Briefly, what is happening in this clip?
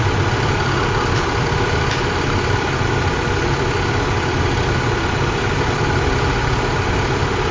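Bell & Howell 265A 8mm film projector running: the steady whir and chatter of its motor, cooling fan and film mechanism.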